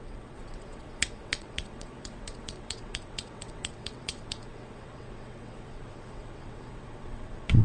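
A loose "Ender" silent frankenswitch (Holy Panda clone housing, Zifriend Panda stem) clicking lightly as it is worked in the fingers, about fifteen short sharp clicks at roughly four a second. Near the end, one loud thump as the switch is pushed down into a hot-swap socket of the keyboard.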